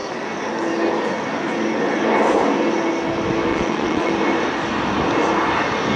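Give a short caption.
Airbus A320neo (A320-271N, Pratt & Whitney geared turbofans) passing low overhead on approach with its gear down.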